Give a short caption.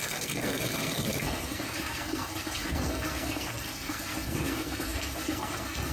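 Wall tap running, its stream splashing steadily into a plastic basin.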